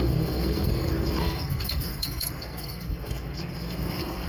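Steel open-end spanners clinking against the rocker-arm tappet adjusters of a Massey Ferguson 240 tractor engine during valve tappet clearance setting, with a cluster of sharp metal clicks about two seconds in, the loudest two close together. A wavering pitched call fades out in the first second and a half.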